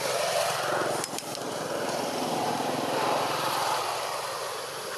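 A small engine running steadily, with three sharp clicks in quick succession about a second in.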